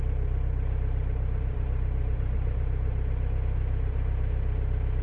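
Narrowboat's inboard diesel engine running steadily while the boat is under way, an even low-pitched chug with no change in speed.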